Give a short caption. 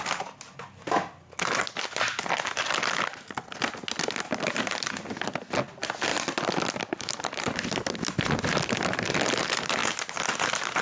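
Packaging being handled, with irregular rustling and crinkling throughout.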